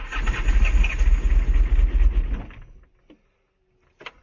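Toyota Hiace diesel engine cranking on its starter for about three seconds on a cold start without catching, then stopping. A few light clicks follow near the end.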